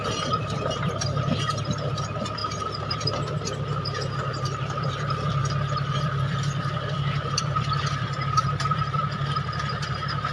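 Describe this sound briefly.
A John Deere tractor's diesel engine running steadily under load while it drives a rotavator through dry soil, with a steady high whine over the engine note.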